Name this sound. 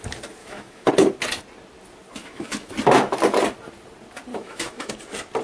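monkey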